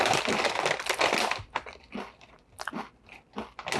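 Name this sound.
chips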